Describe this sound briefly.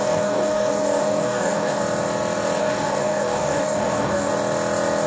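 Toyota Innova engine running steadily at idle, with a constant hum, during a carbon-cleaning treatment.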